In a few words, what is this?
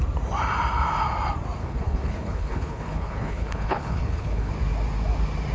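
wind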